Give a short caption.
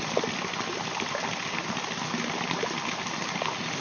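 River water running and trickling steadily, with many small drips and splashes.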